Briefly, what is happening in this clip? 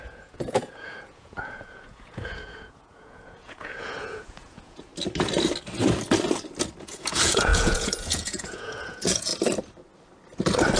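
Rubber pike lures rigged with metal treble hooks being handled and laid out on a bench.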